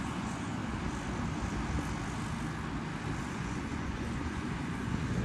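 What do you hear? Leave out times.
Rice combine harvester running steadily at work, its engine and threshing machinery giving a dense, continuous mechanical drone.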